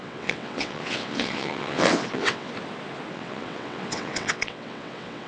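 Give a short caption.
Fabric scissors snipping through layers of fabric and cotton wadding: a series of separate short snips.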